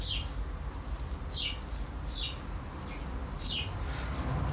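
A small bird chirping: a string of short, falling chirps, about one a second.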